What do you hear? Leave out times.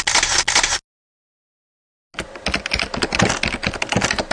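Rapid, irregular clicking and clattering in two bursts.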